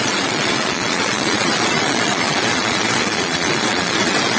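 Fast-flowing river rushing over rocks: a steady noise of water that grows a little louder.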